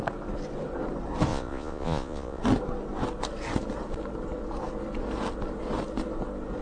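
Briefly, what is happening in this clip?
Close-miked chewing of a frozen pink ice ball.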